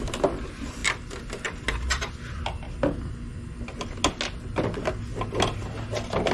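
Hard plastic grille pieces clicking and knocking as the grille insert's tabs are worked loose from the bumper cover by hand. Irregular clicks and small knocks, coming more often in the second half.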